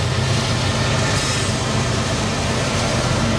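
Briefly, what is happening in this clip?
Train rolling past: a steady rumble of steel wheels on rail.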